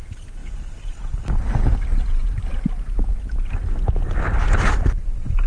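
Underwater recording: a steady muffled rumble of water moving past the camera, with louder rushing, gurgling surges about a second in and again around four seconds in.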